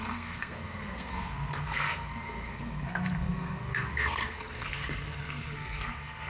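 Metal slotted spatula stirring duck pieces in an aluminium pan, with a few sharp clinks of metal on metal about two seconds in and again around four seconds in.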